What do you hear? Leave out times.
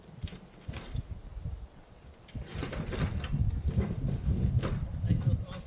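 Canoes on wheeled portage carts pushed over bare rock and tree roots: wheels rumbling with many knocks and rattles from the carts and hulls.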